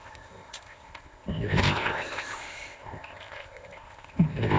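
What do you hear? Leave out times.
Diver's exhaled breath bubbling underwater.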